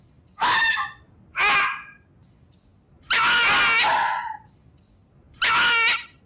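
A fox calling: five loud, short calls at uneven intervals, the middle one held for about a second.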